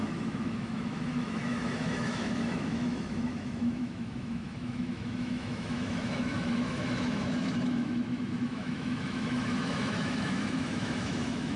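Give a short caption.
A train of passenger coaches rolling past close by: a steady rumble of wheels on the rails with a steady low hum.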